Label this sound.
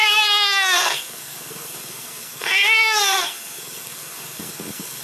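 cat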